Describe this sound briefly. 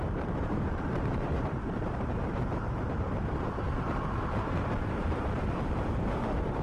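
Honda ADV150 scooter's engine running steadily at cruising speed, mixed with wind rushing over the microphone and road noise, heard as a steady low rumble.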